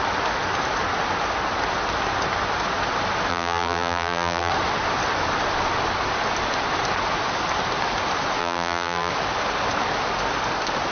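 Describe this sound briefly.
Steady rain falling.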